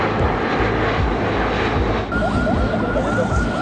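Jet airliner flying low overhead, its engines a steady rushing noise. A little over two seconds in the sound changes to city noise, with a steady high tone and a fast repeating warble.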